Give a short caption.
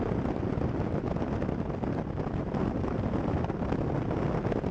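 Wind rushing over a camera microphone mounted on the outside of a moving car, mixed with steady tyre and road noise; the rush stays even throughout.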